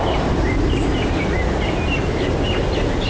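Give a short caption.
Birds chirping and calling in a continuous chatter of short notes.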